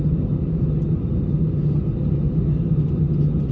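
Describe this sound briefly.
Cabin noise of an Airbus A319's CFM56 jet engines idling, heard from a seat over the wing: a steady low hum and rumble.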